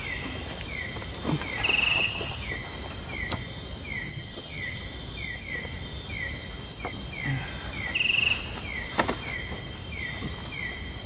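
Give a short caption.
Dusk chorus of tropical forest insects: a steady, shrill, high-pitched drone.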